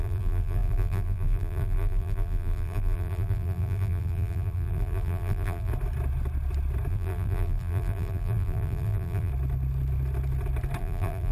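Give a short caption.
Engine of an off-road vehicle running steadily while riding, under a heavy low rumble that is the loudest part of the sound.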